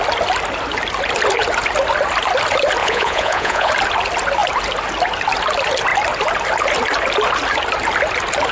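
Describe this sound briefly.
Small stream of water pouring from an outlet into a koi pond: steady trickling and splashing with a fine, lively crackle.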